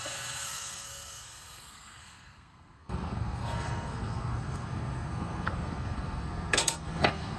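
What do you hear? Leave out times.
Small handheld power cutting tool whining as it cuts off the lock on a box truck's rear door.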